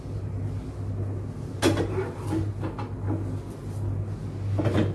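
Metal spatula clinking and scraping against a frying pan on a stove: a few sharp knocks, the loudest about two seconds in and another cluster near the end, over a steady low hum.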